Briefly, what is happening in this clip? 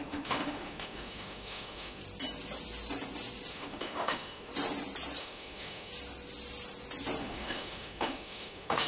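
Metal spatula scraping and clinking against a metal kadhai as grated carrot and cabbage are stirred and sizzle in hot oil.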